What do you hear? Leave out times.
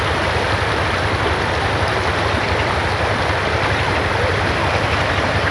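Flowing river water: a steady, even rush with no breaks.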